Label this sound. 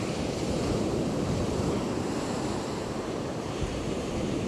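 surf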